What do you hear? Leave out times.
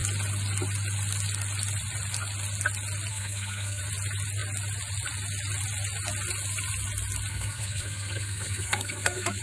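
Mushrooms deep-frying in a fryer basket, the hot oil bubbling and crackling with many small pops. A steady low hum runs underneath.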